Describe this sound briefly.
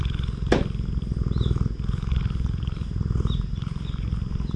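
Domestic cat purring steadily, a low pulsing rumble, as it is stroked.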